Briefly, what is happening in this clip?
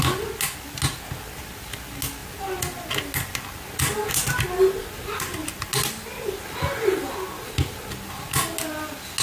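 Hook pick and tension wrench single-pin picking a brass mortise cylinder: irregular sharp metallic clicks and taps as the pick lifts the pins and they set under tension.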